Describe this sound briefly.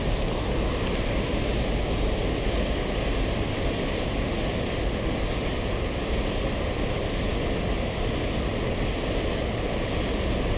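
Water pouring over a small concrete weir into the river pool: a steady rushing.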